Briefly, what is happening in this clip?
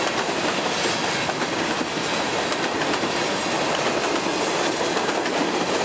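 A long freight train of Norfolk Southern covered hopper cars rolling past: the steady noise of steel wheels on the rails, carrying on without a break.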